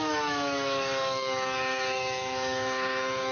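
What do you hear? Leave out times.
Benchtop thickness planer running, a steady motor-and-cutterhead whine.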